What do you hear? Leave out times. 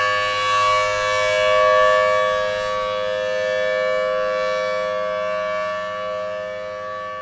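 Federal Signal Thunderbolt 1000T civil defense siren sounding a steady full-alert tone. The pitch holds level.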